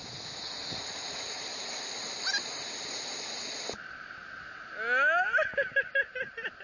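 Waterfall cascade rushing over rock, a steady hiss that cuts off abruptly about three and a half seconds in. After that, over quieter flowing water, a person's loud yell rises in pitch and breaks into a string of short cries, loudest about four and a half seconds in.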